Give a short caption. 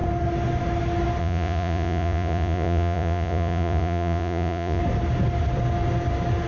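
Locomotive running light along the track, heard from inside its cab: a steady low running rumble with constant humming tones over it.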